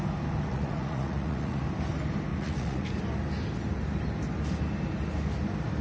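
Steady drone of a diesel engine running as passenger coaches roll slowly during shunting for coupling, with a few faint clicks in the middle.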